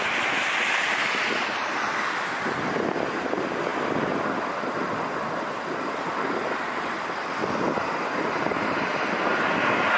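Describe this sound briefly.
Boeing 737-900 jet engines during a landing: steady jet noise on approach with a faint falling whine around touchdown.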